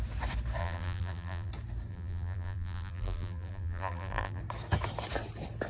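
Rustling and scratching handling noise with scattered light clicks over a steady low rumble, as a phone is moved around under a car seat; one sharper click about five seconds in.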